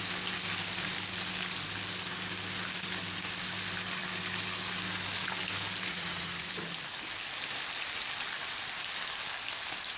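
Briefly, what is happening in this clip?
Masala-coated fish slices shallow-frying in hot oil in a non-stick pan: a steady sizzle with scattered crackles and pops.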